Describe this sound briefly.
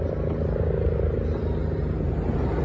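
Steady rumble of wind buffeting the microphone, with a low hum underneath, during a ride along a city sidewalk.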